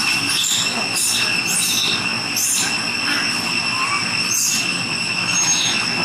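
Insects trilling steadily at several high pitches, with short high chirps recurring every half second to a second.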